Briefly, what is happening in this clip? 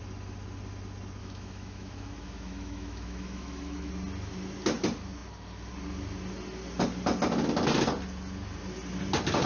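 Pickup truck engine idling steadily while the truck backs up and nudges a car on wheel dollies.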